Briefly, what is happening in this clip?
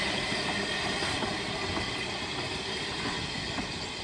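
Narrow-gauge steam locomotive Blanche, a small saddle-tank engine, chuffing as it pulls a carriage away, with steam hiss; the sound fades steadily as the train moves off.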